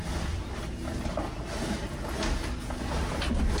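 Rummaging in a closet: faint rustling and light knocks as a heavy bag is pulled out, with a louder knock shortly before the end.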